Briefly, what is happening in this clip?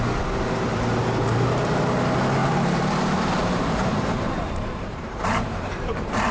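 Tatra 813 8x8 truck's air-cooled V12 diesel labouring under load and revving up and down as it crawls through a muddy ditch.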